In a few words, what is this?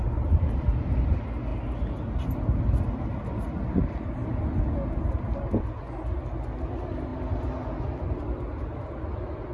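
wind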